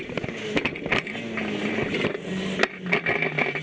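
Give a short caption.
Small banger-racing car's engine heard from inside the stripped cabin, revving up and down as it is driven hard, with constant clattering, rattling and sharp knocks from the battered bodywork and loose parts.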